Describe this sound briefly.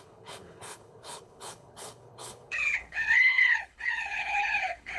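Canada goose giving short honks.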